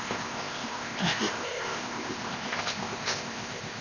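Steady outdoor background hiss, with a short voice-like sound about a second in and two sharp clicks near the end.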